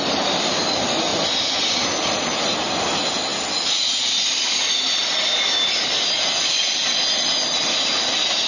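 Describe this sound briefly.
Autorack cars of a long freight train rolling steadily past on the rails. Thin high squeals from the wheels come and go over the rolling noise.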